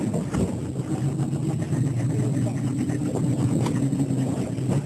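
Speedboat engine running slowly at low revs, a steady hum, with a single knock about half a second in.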